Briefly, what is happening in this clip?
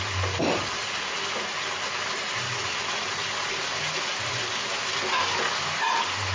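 Metal tongs clinking and scraping against a metal wok as pieces of chicken are lifted out of thick sauce, a handful of sharp clinks over a steady sizzling hiss.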